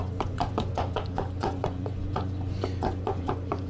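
Taping knife knocking and scraping against the sheet-metal edges of a drywall mud pan while working joint compound: quick, uneven clacks about four or five a second. A steady low hum runs underneath.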